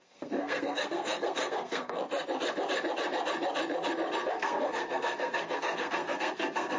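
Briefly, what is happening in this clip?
A metal file stroking back and forth along a wooden axe handle, shaping the wood.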